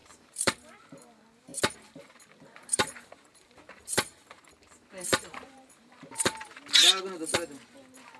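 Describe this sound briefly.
Wood being chopped with a hand blade on a wooden block.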